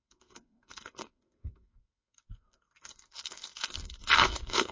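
Foil trading-card pack wrapper being handled and torn open: a few faint rustles, then a louder stretch of crinkling and tearing over the last two seconds.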